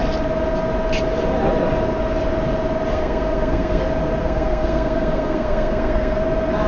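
Steady machine hum with a constant high-pitched whine from a powered-on CNC lathe, with a faint click about half a second in.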